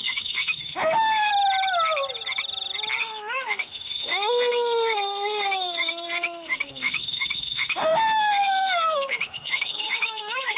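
A wolf howling three times, about every three and a half seconds. Each howl is one long call that rises quickly and then slides slowly down in pitch. Behind it, frogs croak over a steady high trill.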